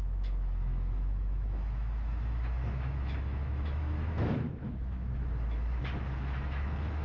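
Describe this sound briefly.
Truck towing a loaded equipment trailer down the road: a steady low engine and road drone, with the trailer and the chained skid steer on it rattling and clanking over bumps.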